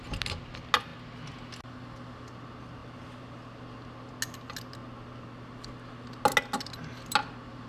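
Metal hand tools clinking against the harmonic balancer puller and crankshaft pulley as the puller, socket and ratchet are fitted: a few sharp clinks scattered through, the loudest a quick cluster near the end. A steady low hum runs underneath.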